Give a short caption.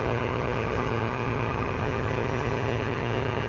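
DB Class 218 diesel-hydraulic locomotive and its yellow measuring-train coaches passing close by: a loud, steady low diesel drone and rail noise, with a thin high whine over it that slowly rises in pitch.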